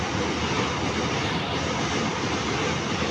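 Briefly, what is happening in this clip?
Goods train's covered wagons rolling past on steel rails.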